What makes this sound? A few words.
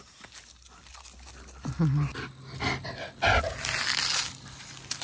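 dog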